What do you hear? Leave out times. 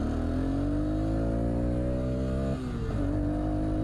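1998 Arctic Cat 300 2x4 ATV engine accelerating under way, its pitch rising in several pulls with a short dip between each as it shifts up.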